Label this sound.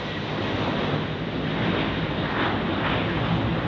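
jet engine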